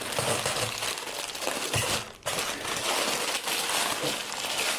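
Clear plastic bag crinkling and rustling as hands pull a folded jacket out of it, with a brief pause a little over two seconds in.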